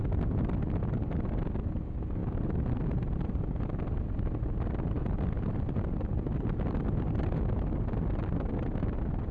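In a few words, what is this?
engine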